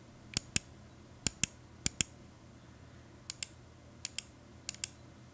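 Stabilized keys on an Aula F75 mechanical keyboard, in stock form, pressed and released one at a time. There are six separate pairs of sharp clacks, each a keystroke going down and springing back up.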